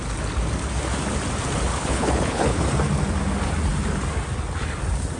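Off-road vehicle driving through a shallow creek crossing: water splashing and churning under the tyres over a steady, heavy low rumble.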